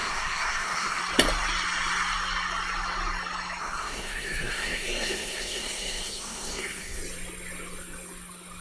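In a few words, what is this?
hot air station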